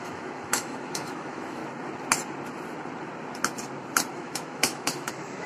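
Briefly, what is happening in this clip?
A metal spoon clicking and knocking against a stainless-steel plate as it works soft homemade butter, about ten sharp clicks at irregular times over a steady background hiss.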